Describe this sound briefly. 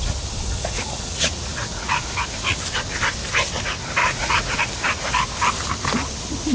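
Pit bull sniffing through the grass in short, quick sniffs.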